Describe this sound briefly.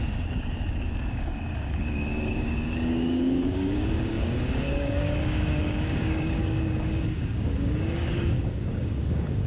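KTM 1090 Adventure's V-twin engine running along a gravel road under heavy wind rush on the microphone.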